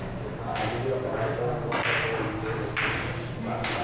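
Carom billiard balls clicking against each other, four sharp clicks spread across a few seconds, each ringing briefly in the hall, over faint background chatter.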